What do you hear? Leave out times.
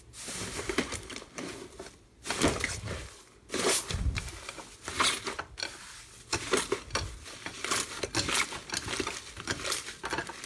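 Hands squashing and tearing a crumbly blue slime coated in a layer of clear slime.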